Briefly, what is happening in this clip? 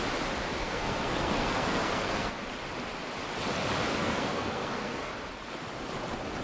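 Small waves breaking and washing up a sandy beach.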